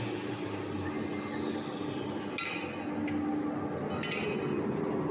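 CNC wood router running with a steady mechanical hum; a high whine falls in pitch and fades in the first second. Three sharp clicks come in the second half.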